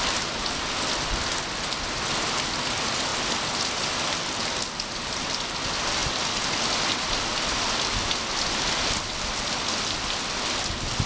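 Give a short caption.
Heavy hurricane rain pouring down in a steady hiss, with a few brief low thumps.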